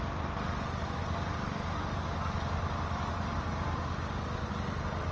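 Steady machinery drone, an even rushing noise over a strong low hum, with no let-up.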